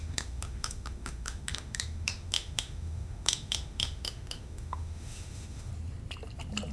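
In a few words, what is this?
bottle tapping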